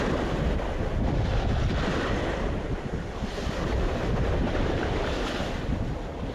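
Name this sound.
sea waves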